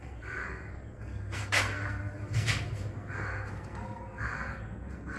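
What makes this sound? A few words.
crow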